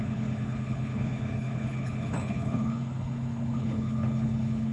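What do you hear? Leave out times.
Machine running steadily: a low hum with higher whining tones that shift slightly a few times.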